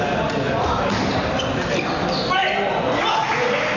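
Table tennis rally: the celluloid-type ball clicks sharply off bats and table in quick succession in a large, echoing hall, over a steady murmur of spectators. The rally ends about halfway through, and voices rise and call out.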